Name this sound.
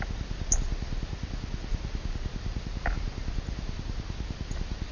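nestling bird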